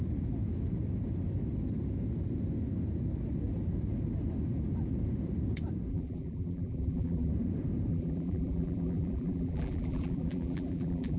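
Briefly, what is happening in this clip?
Passenger-jet cabin noise on landing: a steady low rumble of engines and rushing air.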